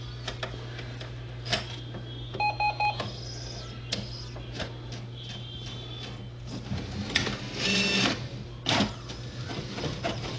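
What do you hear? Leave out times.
An all-in-one printer's control panel beeping and clicking under repeated button presses.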